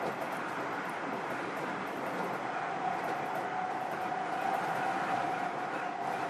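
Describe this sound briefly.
JR West 201 series electric commuter train running between stations, heard from inside the passenger car: steady rolling and running noise.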